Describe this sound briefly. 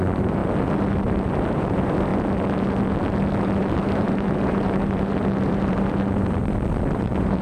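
Multirotor drone's electric motors and propellers whirring in flight, heard from a camera mounted on the drone itself.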